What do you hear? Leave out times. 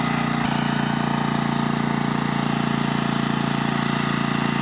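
Small petrol engine of a portable irrigation water pump running steadily, pumping water through its hoses.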